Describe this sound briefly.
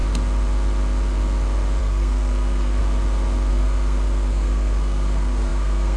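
Steady low electrical hum with a row of steady tones over a faint hiss, the background noise of the recording setup.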